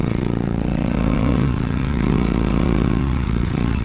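Bajaj Pulsar NS200's single-cylinder four-stroke engine running steadily as the motorcycle is ridden along a rough dirt track, its note shifting slightly about three and a half seconds in.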